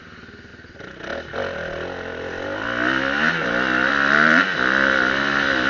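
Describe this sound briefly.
Motocross bike engine being ridden hard, its pitch repeatedly climbing and falling as the rider opens and shuts the throttle.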